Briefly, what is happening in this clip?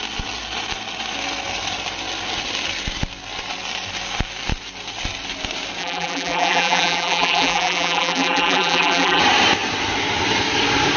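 Flowerpot fireworks (pookkutti) on a homemade propeller wheel burning with a steady hissing rush as they spray sparks.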